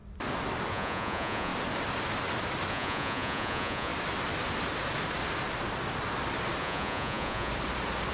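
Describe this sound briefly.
Water pouring over a river dam.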